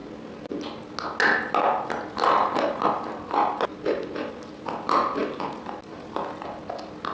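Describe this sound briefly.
Close-miked biting and chewing of a hard, chalky white chunk.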